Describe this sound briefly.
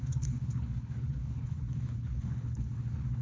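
A steady low rumble with faint scattered clicks.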